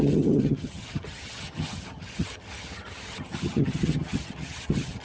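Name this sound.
paper towel rubbing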